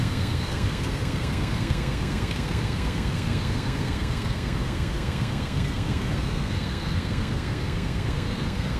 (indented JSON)
{
  "title": "Al Foster Trail, Eureka, Missouri, USA - Al Foster Southern Terminus",
  "date": "2020-10-31 16:48:00",
  "description": "Wind rustling through dry fall foliage on the bank of the Meramec River at the current southern terminus of the Al Foster Trail near Rebel Bend – a large crescent shaped curve in the river. During the Civil War this area was said to provide the best route for secessionists to travel back and forth from St. Louis to the south.",
  "latitude": "38.54",
  "longitude": "-90.63",
  "altitude": "134",
  "timezone": "America/Chicago"
}